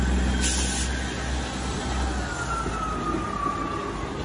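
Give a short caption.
Three-car Class 158 diesel multiple unit passing over the level crossing.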